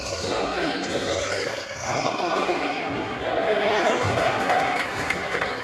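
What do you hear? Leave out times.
A basketball bouncing on a wooden sports-hall floor during play, mixed with players' footsteps and voices, all echoing in the large hall.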